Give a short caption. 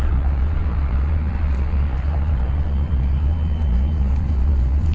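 An engine running steadily: a continuous low rumble with a steady hum.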